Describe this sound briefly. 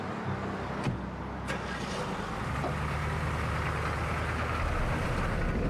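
A car's engine running steadily.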